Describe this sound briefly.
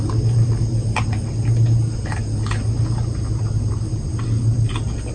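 Golden retriever crunching Wheat Thins crackers off the ground, with scattered sharp crunches over a steady low hum.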